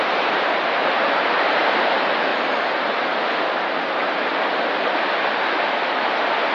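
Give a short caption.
Ocean surf: a steady, even wash of waves, with no single break standing out.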